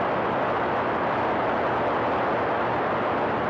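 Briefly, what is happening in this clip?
TrueLite ultralight aircraft's engine and propeller running steadily at constant power, mixed with loud, even rushing air noise.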